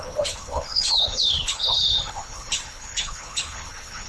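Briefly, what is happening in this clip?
Several wild birds calling in the tree canopy: short, sharp high notes repeated at irregular intervals, with a few brief falling whistles, over a steady high-pitched drone.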